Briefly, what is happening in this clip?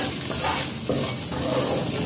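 Diced carrot and minced pork sizzling in oil in a stainless honeycomb frying pan while a wooden spatula stirs and scrapes them around in short strokes. Late on come two sharp knocks, close together.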